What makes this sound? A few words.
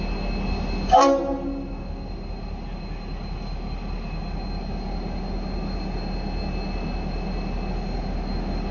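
diesel locomotive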